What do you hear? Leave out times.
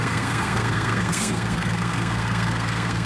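Diesel engine of a tracked rice-hauling tractor running steadily at low revs as the machine creeps forward.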